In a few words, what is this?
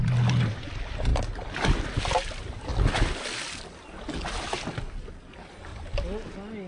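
outboard motor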